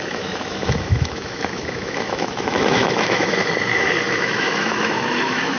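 An RC scale crawler's electric motor and gear drivetrain whining steadily as it climbs a rock slab, with a few clicks and the tyres scrabbling on the rock. It gets louder from about halfway, as the motor works harder.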